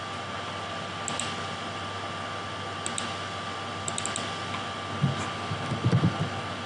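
Computer mouse clicking, several short clicks mostly in quick pairs spread over the seconds, with a few soft low bumps near the end.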